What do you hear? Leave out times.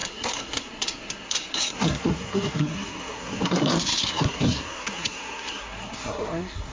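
Handling noise of a large clear plastic cover being lifted off a battery box: scattered clicks and knocks.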